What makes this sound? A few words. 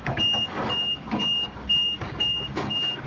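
excavator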